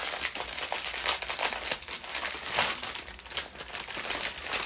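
Crinkling of a product package being handled and worked at by hand, a dense run of small crackles, while feeling for the opening.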